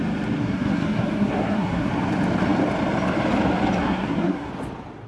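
John Deere tractor driving along a dirt farm track with a trailer, its engine running steadily with tyre noise underneath. The sound fades out near the end.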